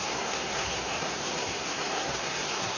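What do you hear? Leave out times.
A small waterfall pours into a rock pool while the stream ripples over a shallow rock ledge, a steady, even rush and splash of running water.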